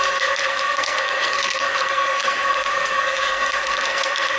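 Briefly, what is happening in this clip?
Plastic Rubik's cube being twisted by hand: quick, irregular clicks of the layers turning, over a steady faint hum.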